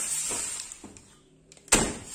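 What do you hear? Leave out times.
Hands working soft bread dough on a stainless-steel worktop.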